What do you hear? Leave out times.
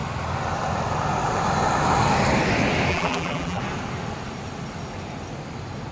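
Road traffic: vehicles passing one at a time, each swelling up and fading away, about five passes over a steady background hum.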